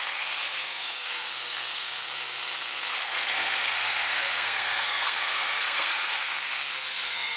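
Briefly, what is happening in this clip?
Electric angle grinder with a thin cutoff disc running steadily, cutting into a steel blade blank made from a motorcycle disc brake rotor. The motor's whine sags and recovers in pitch as the disc bites, and the harsh cutting hiss swells and eases over several passes.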